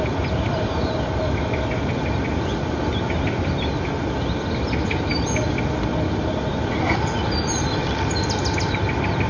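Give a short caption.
Outdoor ambience.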